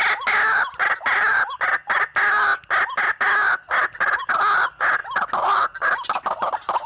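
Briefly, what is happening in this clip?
White-breasted waterhen calls.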